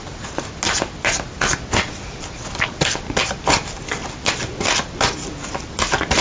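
A deck of oracle cards being shuffled by hand: an irregular run of sharp card snaps and slaps, about two or three a second.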